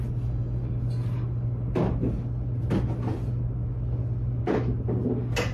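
Kitchen cupboard doors being opened and shut, with four sharp knocks over a few seconds and a steady low hum underneath.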